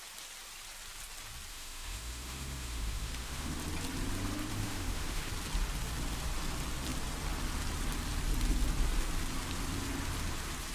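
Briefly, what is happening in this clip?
Heavy rain falling steadily with low rumbles of thunder.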